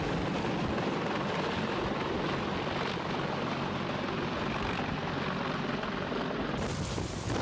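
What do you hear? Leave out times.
Sikorsky CH-53 heavy-lift helicopter hovering close overhead.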